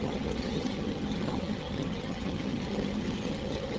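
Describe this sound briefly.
Wind buffeting the microphone of a handlebar-mounted camera on a road bicycle moving at race speed, a steady low rumble with road noise and a few faint ticks.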